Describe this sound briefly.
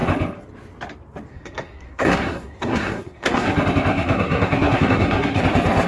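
Cold start of a Baotian Rebel's 72cc GY6 four-stroke scooter engine at about −10 °C: two short kick-start strokes.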